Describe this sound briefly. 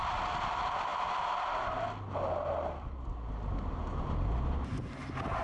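Nissan 200SX S13 drifting: its tyres squeal under the 1.8-litre turbocharged CA18DET four-cylinder engine working hard.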